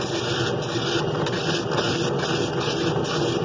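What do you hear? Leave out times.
Drill press running with a sandpaper sanding drum in its chuck, the abrasive sleeve rubbing steadily against the inside wall of a wooden bowl.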